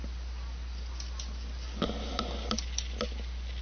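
Five short, sharp computer mouse clicks, starting about halfway through, as the chart view is changed, over a faint steady low hum.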